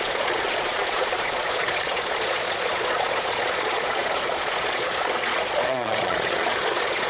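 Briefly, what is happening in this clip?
Small, shallow desert creek trickling steadily over rocks.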